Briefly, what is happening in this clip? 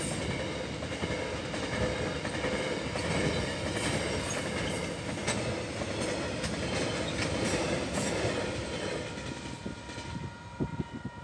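Freight train of tank wagons passing over a level crossing.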